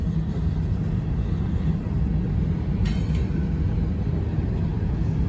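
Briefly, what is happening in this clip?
Freight cars of a long manifest train rolling past close by.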